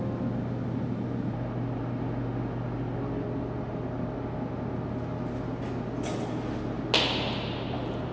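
Steady low hum and hiss, broken a little after six and a half seconds in by one sharp bang that rings on for over a second, with a few lighter clicks around it; the sound cuts off abruptly at the very end.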